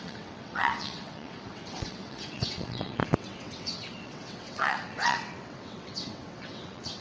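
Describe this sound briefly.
Small birds chirping on and off.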